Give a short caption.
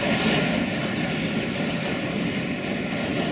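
Open freight wagons rolling along the track, a steady rumble and rattle of wheels on rail that slowly fades as the train moves away.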